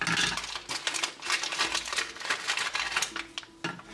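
Foil ration packet crinkling and dry ration biscuits clicking as they are pulled out and set down on a stainless steel mess tray: many short sharp clicks and rustles.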